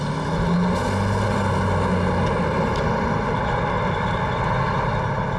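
Fire engine's engine running steadily to drive its pump, a continuous drone with a low hum.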